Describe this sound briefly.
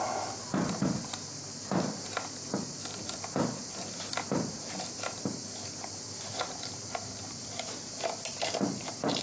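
Small screwdriver working a stiff screw out of a plastic RC transmitter case.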